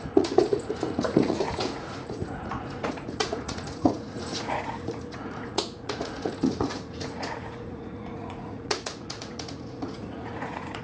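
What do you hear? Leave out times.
Boston terrier scampering on a hardwood floor while playing with her dry food: claws clicking on the boards and kibble pieces clattering and skittering across the floor, in irregular sharp clicks.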